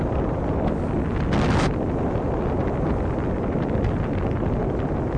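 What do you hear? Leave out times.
Rigid inflatable speedboat running fast across open water: heavy wind buffeting on the microphone over the rush of water along the hull.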